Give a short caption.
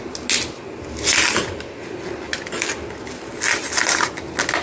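Outer sheath layers of a banana stem being peeled away by hand, giving several short, sharp tearing noises as the fibrous layers pull apart.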